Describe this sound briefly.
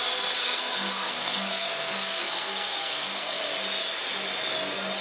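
A live band with guitar, keyboards and drums playing loudly.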